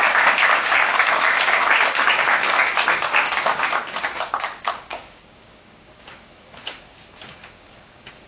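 Audience applauding, a dense patter of many hands clapping that dies away about halfway through. A few faint knocks follow in a quiet room.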